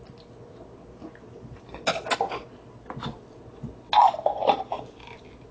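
Close-miked chewing: a person eating food, with short moist crunching clicks in three clusters about one and a half, two and a half and three and a half seconds in.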